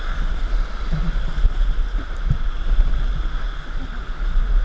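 Rushing whitewater of a river rapid, a steady roar of moving water, with wind buffeting the microphone as a low rumble throughout.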